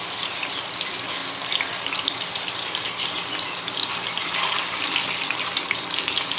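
Tofu blocks shallow-frying in hot oil in a pan: a steady sizzle with a constant patter of small crackling pops.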